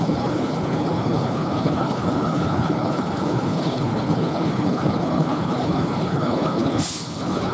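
Standing Class 450 electric multiple unit giving a steady hum and rush. A short burst of air hiss comes about seven seconds in.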